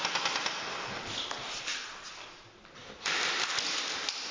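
A rapid string of sharp clicks in the first second, typical of an airsoft electric rifle firing on full auto. About three seconds in comes a loud rushing rustle of gear and movement.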